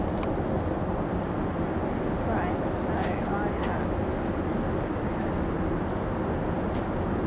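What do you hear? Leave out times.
Steady cabin noise of a Boeing 787 Dreamliner in cruise: a constant low rush of engine and airflow.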